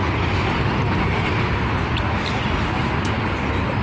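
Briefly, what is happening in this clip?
Steady low outdoor rumble with a few faint high ticks.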